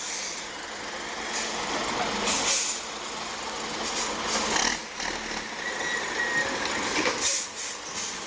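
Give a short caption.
MAN 8x8 trial truck's diesel engine running under load as the truck climbs and crawls over a steep sand mound, with many short, sharp hisses and knocks scattered throughout.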